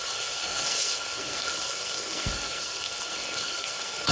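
Chopped onions, tomatoes and garlic simmering in oil in a frying pan, a steady soft sizzle and bubble. A brief loud clatter near the end.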